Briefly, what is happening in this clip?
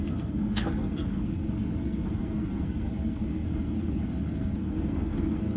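Cabin noise inside a Boeing 777-300 taxiing after landing: a steady low rumble from the idling engines and rolling wheels.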